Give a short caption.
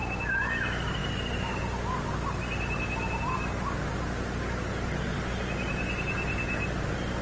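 Birds calling outdoors.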